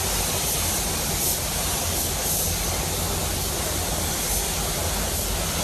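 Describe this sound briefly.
SATA 5000 RP spray gun hissing as clearcoat is sprayed.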